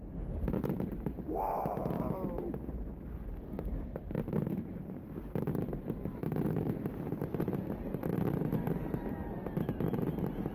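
Fireworks display at close range: a dense, unbroken barrage of crackles, pops and bangs from fountains and aerial shells.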